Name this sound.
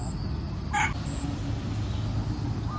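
rooster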